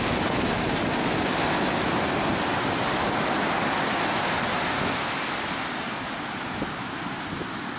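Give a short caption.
Ocean surf breaking and washing up a sandy beach.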